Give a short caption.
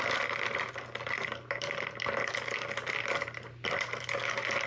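Iced coffee being stirred with a spoon in a glass mason jar.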